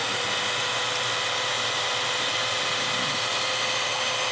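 A hand drill running steadily at low speed, about 500 RPM, spinning a small bronze water pump as it pumps water through a clear plastic hose. It makes a constant whine over a hiss.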